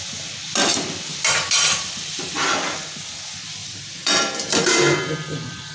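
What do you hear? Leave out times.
Metal spatula scraping and stirring diced papaya and onion in a kadhai, over a low sizzle of frying: about six sharp scrapes.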